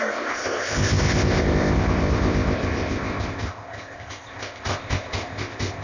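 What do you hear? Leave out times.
A 1994 Ford F-150's 302 V8 is cold-started in deep cold after months of sitting. The starter cranks briefly.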